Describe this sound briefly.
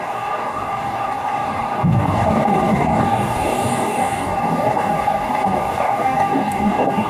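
Scuba regulator breathing heard underwater.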